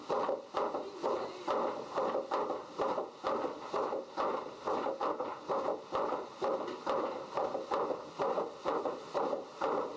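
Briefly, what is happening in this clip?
Heavy wooden hammers of a water-driven fulling mill pounding wool in a wooden trough, a steady repeated knocking that keeps up without a break.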